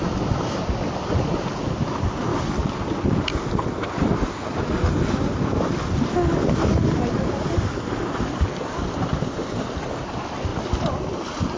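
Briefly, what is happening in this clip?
Steady, loud rush of a geothermal steam vent jetting steam, with wind buffeting the microphone.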